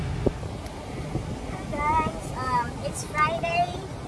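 A woman's voice speaking briefly over a low steady rumble inside a car, with a single click about half a second in.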